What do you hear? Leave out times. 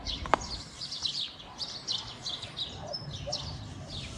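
Small birds chirping and singing in the trees, many short high calls.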